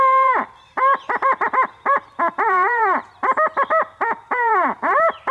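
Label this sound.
owl call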